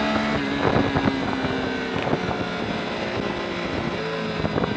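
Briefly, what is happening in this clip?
Triumph sport bike's engine heard from on board at track speed. The revs climb, hold and drop as the rider accelerates and slows through the corners.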